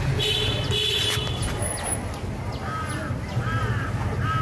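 A crow cawing twice in the first second and a half, followed by a run of short arched chirps from a smaller bird, over a steady low outdoor rumble.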